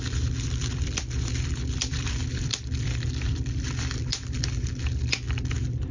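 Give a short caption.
Bubble wrap and plastic packaging crinkling and rustling as it is handled.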